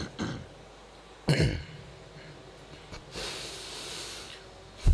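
A man clearing his throat and coughing into a close microphone in short bursts between passages of recitation. A long breath is drawn in about halfway through, and a heavier cough near the end.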